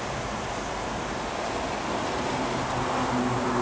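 Through passenger train hauled by an SS8 electric locomotive running along the tracks: a steady rumble with wind noise, joined about two and a half seconds in by a low steady hum as it grows a little louder.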